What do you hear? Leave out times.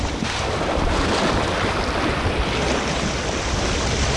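Fast mountain-river rapids rushing and splashing close around a canoe, with wind rumbling on the microphone. The rush swells and eases in strength.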